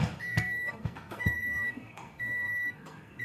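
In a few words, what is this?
microwave oven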